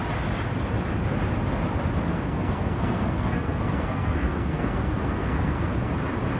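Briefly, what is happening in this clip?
Loaded freight cars carrying trash containers rolling past close by: a steady rumble of steel wheels on rail, with clickety-clack over the joints.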